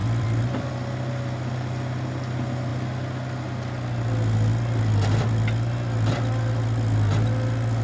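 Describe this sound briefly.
Kobelco SK03 excavator's diesel engine running steadily at close range, its low note swelling and easing a little, with scattered sharp knocks.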